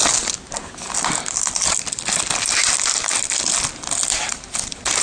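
Plastic wrapping on a DVD case crinkling and tearing in irregular crackles as it is pulled open by hand.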